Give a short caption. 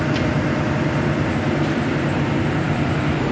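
Loud, steady drone of heavy machinery running, with a low hum holding a constant pitch throughout.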